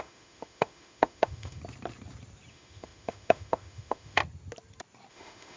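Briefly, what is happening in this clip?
Wooden pestle pounding a mash of banana and papaya in a clay bowl: irregular sharp knocks of wood striking the clay.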